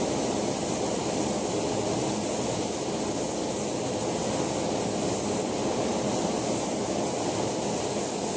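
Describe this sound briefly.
JetCat PHT2 model turboshaft turbine running steadily, with a thin high whine over a rushing jet noise, driving the rotor of a scale Alouette II model helicopter on the ground.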